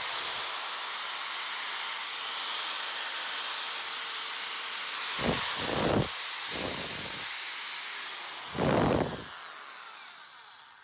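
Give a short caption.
Bosch 550 W impact drill running with no load, its brushed motor giving a steady high whine.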